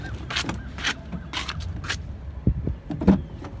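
A car door being unlocked and opened: a series of sharp clicks and knocks from the latch, handle and door.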